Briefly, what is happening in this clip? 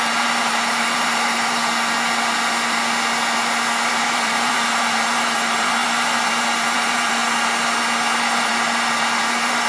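Harbor Freight heat gun running steadily, a fan whine over a rush of air, as it heats a PVC pipe elbow until the plastic softens.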